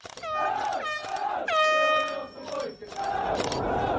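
Three air-horn blasts, each dipping in pitch as it starts and then holding, the third the longest, followed by a steady rushing noise.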